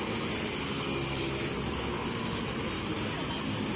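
Steady city street traffic noise: engines of passing scooters and cars.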